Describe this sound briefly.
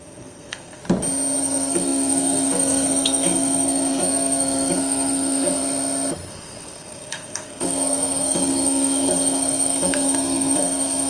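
Stepper motor driven by a TB6600 microstep driver, running with a steady whine made of several pitched tones that pulse at a regular rhythm.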